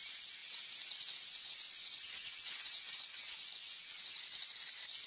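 Angle grinder with a thin cutting disc running at full speed and cutting through a wooden slingshot blank: a steady high-pitched whine over a hiss, dipping slightly in pitch about two-thirds of the way in as the disc is loaded.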